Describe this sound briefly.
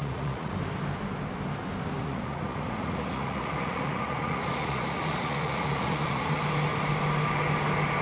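A steady low mechanical hum over a constant rushing noise, with one strong unchanging low tone and fainter steady tones above it. The level holds even throughout.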